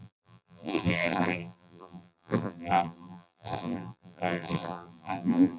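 Computer mouse clicking: a series of short, sharp clicks at irregular intervals, some in quick pairs.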